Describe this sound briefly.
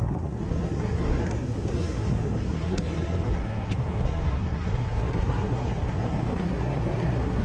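Sodi RT8 rental kart's single-cylinder four-stroke engine running hard close under the onboard camera, its pitch rising and falling as the kart brakes into and accelerates out of corners. Wind noise on the microphone.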